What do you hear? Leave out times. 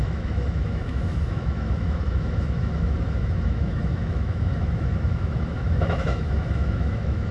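Kintetsu electric train running at speed, heard from just behind the cab.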